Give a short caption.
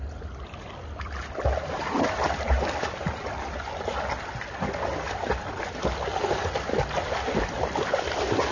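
Pool water splashing and churning under a swimmer's front-crawl arm strokes and kicks.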